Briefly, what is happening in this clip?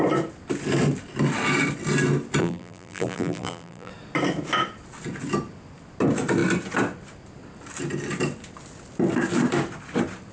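Old French cement tiles being handled from a stack and set down on the floor: irregular clacks of tile against tile and scraping of tile across the subfloor.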